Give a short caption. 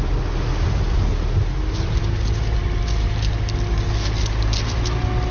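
Wind noise on the microphone over the diesel engine of a Sherp amphibious ATV running as it swims in the lake, the engine's drone wavering slightly in pitch.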